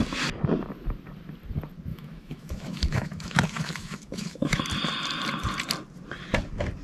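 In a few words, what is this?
gardening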